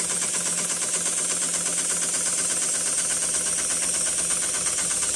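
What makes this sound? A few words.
sewing machine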